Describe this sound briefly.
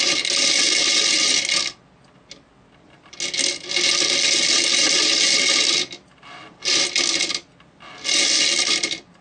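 Tic Tac mints rattling and clattering in the turning plastic drum of a toy washing machine.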